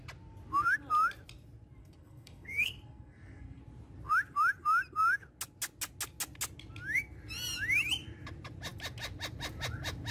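Alexandrine parakeet calls: short rising whistled chirps in small groups, four in quick succession about four and a half seconds in, and a fast run of sharp ticking notes just after.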